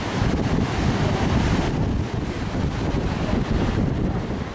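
Strong wind buffeting the microphone over rough surf breaking on the shore: a steady, loud rush of wind and water.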